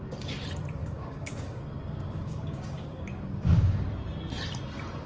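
Kitchen handling sounds: soft wet squishing and light clicks of saucy food being moved about, over a steady low hum, with one dull thump about three and a half seconds in.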